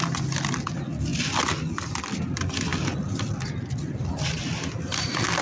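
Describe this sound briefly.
Dry, dusty concrete lumps crumbling and crunching under the fingers, with grit crackling and several sharper snaps as pieces break off.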